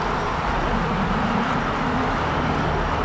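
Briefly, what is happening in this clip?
Traxxas TRX-4 RC crawler's electric motor and geared drivetrain whining as it climbs rocks, the pitch rising and falling with the throttle, over a steady rushing noise.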